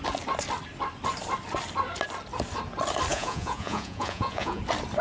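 Chickens clucking repeatedly, with sharp clicks and slaps from a hand mixing minced pork stuffing in a metal bowl.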